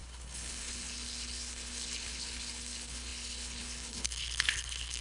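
AC TIG welding arc on aluminum from a simple non-inverter welder, a faint steady hum. The hum stops about three and a half seconds in, and a few light clicks follow.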